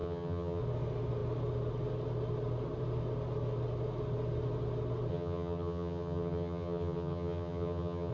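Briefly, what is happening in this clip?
Steady low motor hum with two held tones, unchanging throughout, with a few faint scrapes of a straight razor drawn through lathered stubble.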